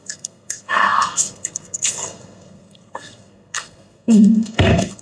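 Close-up eating of roasted lamb ribs: wet tearing of the meat by gloved hands, with chewing and lip-smacking clicks. A short hum about four seconds in, then a single loud thump just before the end.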